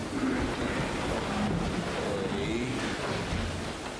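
Steady low rumble of room noise in a large hall, with faint, indistinct voices murmuring underneath.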